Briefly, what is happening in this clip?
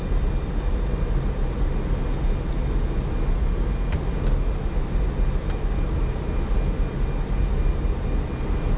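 Steady rumble of an Airbus A310 cockpit with the engines and aircraft systems running.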